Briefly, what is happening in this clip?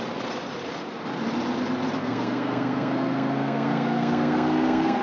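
Type 90 tank's ten-cylinder two-stroke diesel engine running under way, heard from on the hull, its whine rising and falling as the tank speeds up and slows.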